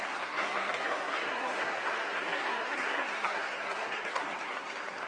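Audience applauding, the clapping easing off slightly near the end.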